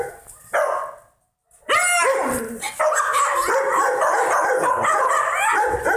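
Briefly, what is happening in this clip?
Several kennelled shelter dogs barking and yelping, the barks overlapping.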